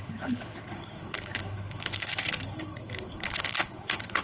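Small plastic sauce and seasoning sachets being handled and torn open: a scatter of short crinkles and sharp clicks, busiest around the middle and again near the end.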